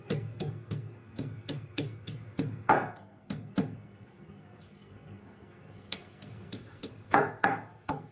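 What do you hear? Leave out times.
Stone batta pounding raw mango pieces, onion, chilli and mint on a ridged stone sil grinding slab.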